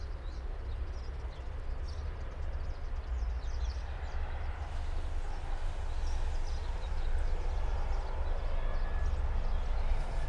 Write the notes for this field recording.
Nature is rare in Malta, trees too. The land is used and utilized almost everywhere. While travelling with the bus, I've looked into that valley called Victoria Garden, from above, and I was curious about what to hear... (SD702, DPA4060)